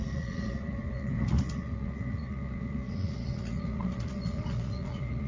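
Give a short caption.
Running noise inside a moving electric regional train: a steady low rumble from the wheels and track.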